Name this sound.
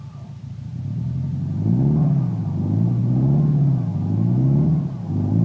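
pickup truck engine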